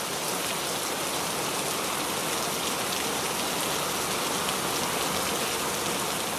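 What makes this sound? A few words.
rain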